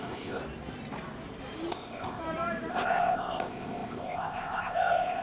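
Shouting voices, with calls that rise and fall around the middle and near the end, the loudest about five seconds in. Two sharp knocks cut in, about two and three and a half seconds in.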